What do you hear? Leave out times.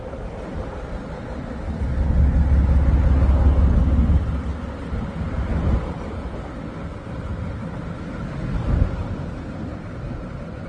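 Two Class 14 diesel-hydraulic shunting locomotives running together, their Paxman diesel engines giving a low rumble that rises and falls.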